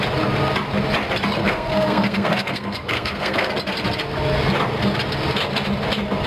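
Kobelco SK200 hydraulic excavator digging into a pile of broken rock: the bucket scrapes and scoops rock with continuous grinding and clattering over the steady running of its diesel engine under load.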